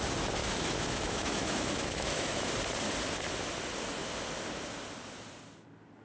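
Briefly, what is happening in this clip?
Floodwater rushing through a river swollen by the release from a full dam.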